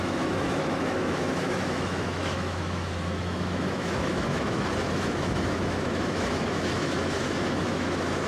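Doosan DX530 crawler excavator's diesel engine running at a steady drone while the upper structure swings round, with a few faint clanks.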